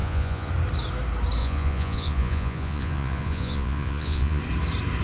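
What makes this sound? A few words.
rooster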